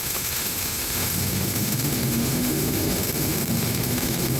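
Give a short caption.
Smash burger patties topped with cheese sizzling on a flat-top griddle: a steady frying hiss from fat on the steel, which is still hot after the burners were shut off.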